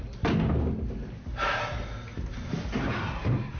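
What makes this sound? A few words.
door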